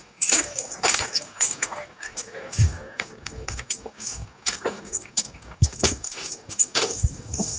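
Handling noise from a phone with its camera covered: a quick run of short sharp clicks, taps and scrapes, with a rough rustle near the end.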